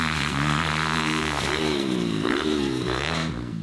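Dirt bike engine at full throttle, revving up through the gears on the run-up to a big jump: the pitch climbs, drops at each shift about three times, then climbs again.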